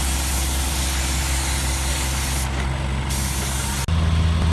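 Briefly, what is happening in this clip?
Air compressor running with a steady low hum under the hiss of a gravity-feed spray gun spraying paint onto a steel frame.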